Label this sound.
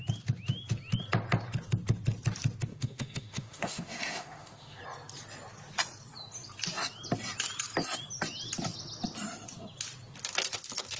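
knife chopping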